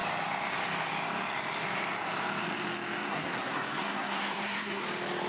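Several thunder-class dirt-track race cars running flat out through a corner and passing close by. Their engines make a loud, steady drone with shifting engine notes.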